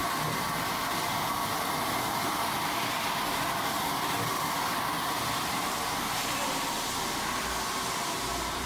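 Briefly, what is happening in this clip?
Yama Seiki BM-850 CNC vertical machining center powered up and running, its table traversing: a steady whir of motors and fans.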